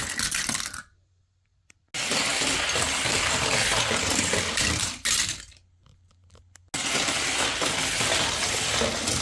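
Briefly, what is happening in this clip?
Die-cast toy cars rolling down a plastic ramp with a steady rattling whir. Each run ends in sharp metal clinks and clatter as the cars strike one another.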